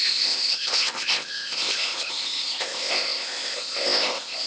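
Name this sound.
cut-off tool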